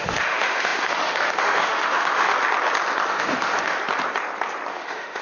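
Audience clapping hands in steady applause, a dense patter of many claps that eases slightly near the end.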